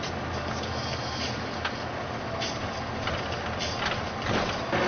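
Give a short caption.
Interior noise of a moving bus: engine and road noise with scattered rattles and clicks.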